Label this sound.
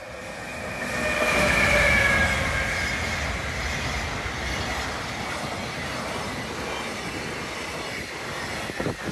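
freight train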